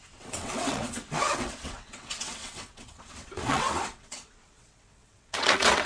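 A fabric emergency bag being handled and zipped shut, with scratchy rubbing and a zip about three and a half seconds in. After a short pause, a plastic shopping bag starts rustling and crinkling, louder than the rest.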